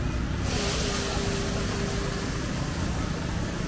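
Busy outdoor night-market ambience: a steady low rumble like traffic or engines, with a hiss that comes up about half a second in.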